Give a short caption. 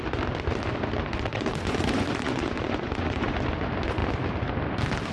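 Aerial fireworks display: many shells bursting at once in dense, rapid bangs and crackling over a deep rumble.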